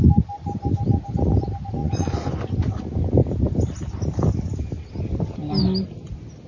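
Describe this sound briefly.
Wild birds calling in the open bush.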